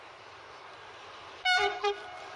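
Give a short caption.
Freight train hauled by a class 186 Bombardier TRAXX electric locomotive passing.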